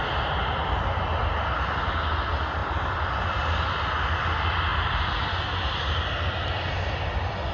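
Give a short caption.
Distant jet engine noise from a Boeing 737-800's CFM56 engines as the airliner moves along the runway.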